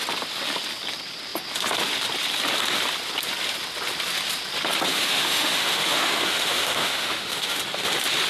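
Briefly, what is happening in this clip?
Forest ambience with faint high chirping.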